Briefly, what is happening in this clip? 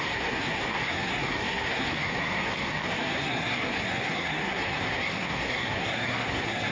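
MiG-29K's twin jet engines at full takeoff power with afterburners lit, a steady loud rush mixed with airflow over a camera mounted on the airframe between the engine nacelles.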